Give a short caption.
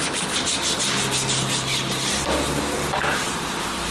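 Hands rubbing and kneading oiled skin on a man's upper arm in a massage: faint, soft, closely repeated strokes.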